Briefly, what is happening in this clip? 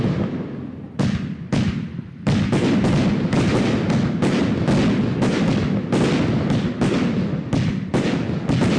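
Professional aerial fireworks display.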